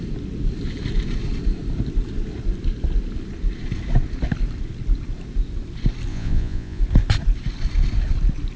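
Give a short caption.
Wind rumbling on the microphone over lapping water while a baitcasting reel is cranked.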